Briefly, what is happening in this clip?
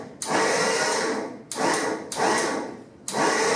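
Hand-operated hoist being worked to lift a car body on straps.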